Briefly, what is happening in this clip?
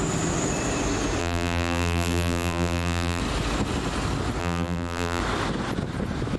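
City street traffic: vehicle engines and road noise.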